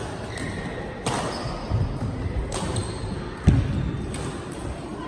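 Badminton rally: sharp racket hits on the shuttlecock a second or so apart, and a heavy thud a little under three and a half seconds in as a player lunges and lands.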